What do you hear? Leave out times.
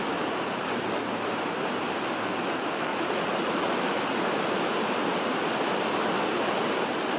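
Rushing water.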